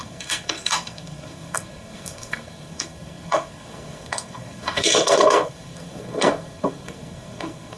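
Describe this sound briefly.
Scattered clicks and knocks of hands working on an Asus Q405UA laptop, its keyboard deck being lifted off the base and a screwdriver handled.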